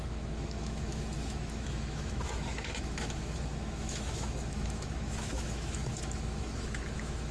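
Tools being picked up and handled on a wooden workbench, a soldering iron and a spool of solder among them: scattered light clicks and knocks from about two seconds in, the sharpest near the end, over a steady background hum.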